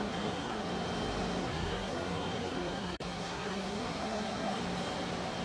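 Steady engine drone from a working fishing-boat quay, from forklifts and boat engines running, with a low hum held at one pitch. It breaks off for an instant about three seconds in.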